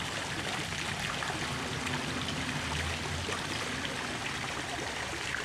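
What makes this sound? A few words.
fountain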